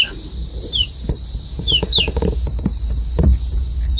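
Baby chicks peeping softly: short high peeps that fall in pitch, coming singly and in quick twos and threes.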